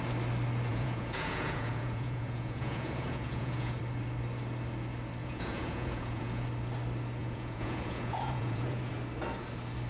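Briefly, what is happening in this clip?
Reef aquarium's circulating water, a continuous trickling wash over a steady low hum.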